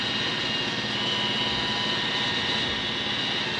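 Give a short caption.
Cordless adhesive gun whining steadily as its motor drives the plunger, pushing a bead of urethane onto the edge of the windshield glass.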